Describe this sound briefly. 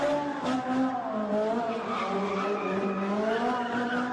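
Car tyres squealing continuously as cars skid and spin, the pitch wavering slowly up and down.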